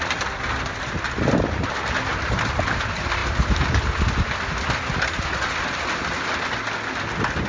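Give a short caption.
Steady rain falling.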